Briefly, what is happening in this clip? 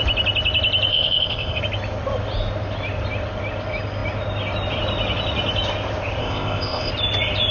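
Small songbirds singing in the trees: repeated high, rapid trills and short chirps, over a low steady rumble.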